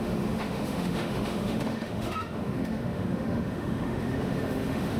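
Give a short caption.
Steady low rumble of the rescue vessel's machinery and the storm sea, heard from inside the ship through its window, with occasional rattles and knocks.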